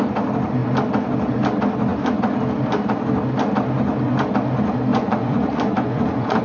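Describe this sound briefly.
HP 7550A pen plotter drawing a demo plot: its drive motors whir continuously through quick back-and-forth pen and paper moves, with a few brief louder bursts of fast movement.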